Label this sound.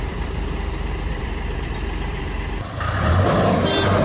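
truck engine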